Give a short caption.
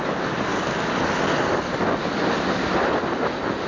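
Wind rushing over the microphone of a moving Suzuki Smash 115 motorcycle, with its engine and road noise running underneath; the noise is steady with a constant buffeting flutter.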